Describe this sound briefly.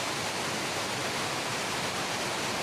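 Steady rush of a mountain stream tumbling over a small cascade, an even hiss of white water.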